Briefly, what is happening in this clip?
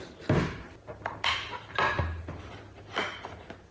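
Mitered pine boards set down one after another on a table, giving a series of sharp wooden knocks and clacks, about seven in all.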